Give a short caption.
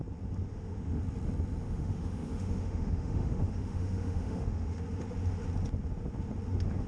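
Wind rushing over the microphone of a camera carried on a racing bicycle at speed, a low, steady rumble.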